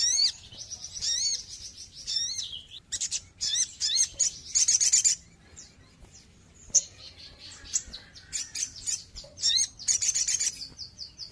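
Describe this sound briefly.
A male sunbird singing: high-pitched, rapid chirps and twittering trills in repeated bursts, with short pauses between them.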